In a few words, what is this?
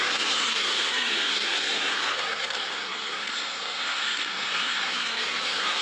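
jet engine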